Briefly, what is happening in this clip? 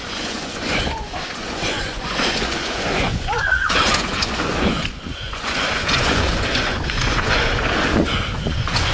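Mountain bike ridden fast down a wet dirt trail: wind buffeting the microphone, with the rumble of knobbly tyres on wet dirt and gravel and scattered knocks as the bike hits bumps.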